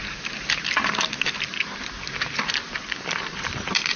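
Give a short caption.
Two cats crunching dry kibble from plastic bowls close to the microphone: quick, irregular crunches and clicks.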